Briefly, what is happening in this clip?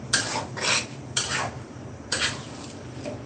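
Metal spatula scraping and clinking against a karai (wok) in irregular strokes, stirring raw rice into the masala and potatoes for bhuna khichuri, over a steady low hum.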